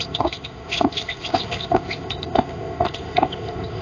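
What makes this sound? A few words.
hen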